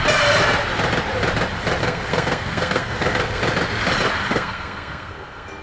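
Passenger train passing at speed, a loud rushing rumble with the clatter of wheels on the rails. It starts suddenly and fades away over the last couple of seconds.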